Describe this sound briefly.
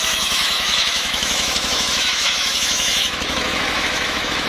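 Engine-driven circular saw bench ripping logs: a steady motor drone under load while the large blade cuts through the wood. The cutting noise changes several times as each piece is fed in and runs through.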